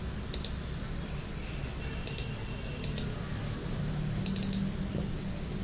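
A few scattered computer mouse clicks over a low steady background hum, with a quick cluster of clicks about four seconds in.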